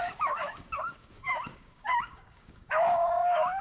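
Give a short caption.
Hunting beagles yelping and baying almost without break, high wavering cries overlapping one another: the sound of the dogs in full cry chasing a flushed rabbit.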